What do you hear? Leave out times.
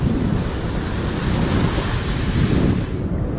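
Small waves breaking and washing up a shell-covered beach, with wind buffeting the microphone in a low, gusty rumble.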